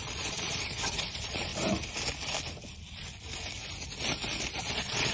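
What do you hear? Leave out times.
Cardboard box and plastic bubble wrap being handled and crinkled.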